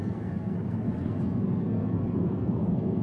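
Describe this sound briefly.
Steady cabin roar of an Airbus A350-900 on approach, heard from a window seat over its Rolls-Royce Trent XWB engine: engine and airflow noise.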